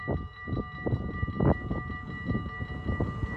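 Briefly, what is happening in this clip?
Level-crossing warning bells ringing steadily, with wind buffeting the microphone in low thumps.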